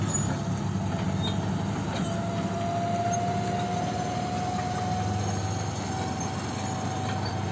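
Heavy diesel machinery running steadily with a low engine drone, and a faint whine that rises slightly in pitch through the middle.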